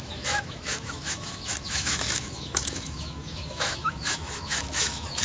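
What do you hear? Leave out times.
Machete strokes chopping and shaving the husk off a young green coconut on a wooden chopping stump: many sharp, irregular cuts and knocks.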